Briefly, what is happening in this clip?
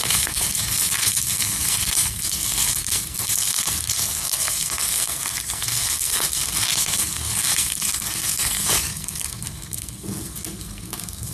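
Plastic packaging crinkling and rustling in the hands as a plastic courier mailer is cut open and the bubble-wrapped item inside is pulled out and handled, with irregular sharp crackles throughout.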